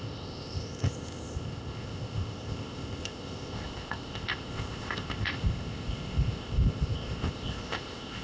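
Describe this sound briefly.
A knife slicing a zucchini into rounds on a cutting board.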